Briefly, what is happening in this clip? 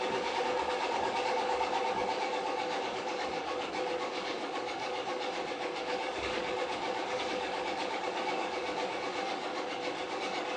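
Starter cranking the 6.2-litre diesel V8 of a 1984 Chevrolet CUCV M1028 pickup on a first start attempt after years of sitting, turning over steadily and without catching.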